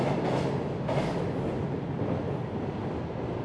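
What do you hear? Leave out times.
Container freight trains passing close by on an elevated line, their wheels clattering continuously over the rail joints.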